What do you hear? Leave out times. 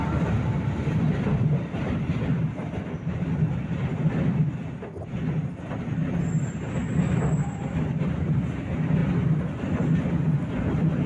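Diesel-hauled freight train passing close by.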